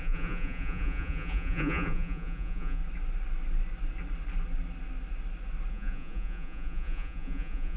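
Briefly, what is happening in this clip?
Tow truck engine running steadily as the truck backs slowly.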